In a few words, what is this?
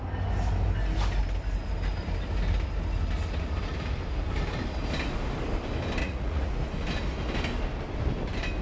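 freight train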